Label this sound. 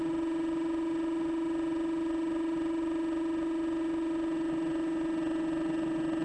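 hydraulic pump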